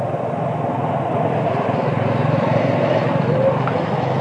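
A steady distant engine drone that swells gradually, loudest near the end.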